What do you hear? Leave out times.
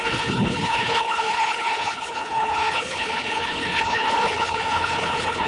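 Feilun FT011 electric RC speedboat running flat out across the water, its 4S electric motor giving a steady high-pitched whine whose pitch dips slightly and recovers as it turns.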